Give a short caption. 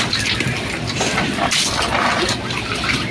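Water splashing and sloshing in a plastic tub as a hand rummages through live blue swimming crabs, with small clicks of shells knocking together.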